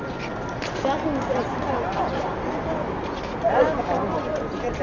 Khoroo, Ulaanbaatar, Mongolei - steps
children's day 2013, microphone on street level of the peace avenue
Border Ulan Bator - Töv, Монгол улс, 1 June 2013